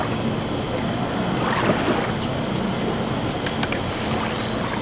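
Small lake waves lapping on a sandy shore as a steady wash, swelling once about two seconds in, with a few faint clicks a little later.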